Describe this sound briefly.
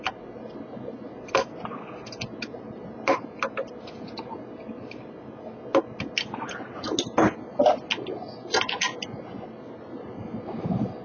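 Small sharp metallic clicks and taps from a jeweller's screwdriver and the Zenit E's metal camera body as a tiny stopper screw is turned out. The clicks come irregularly.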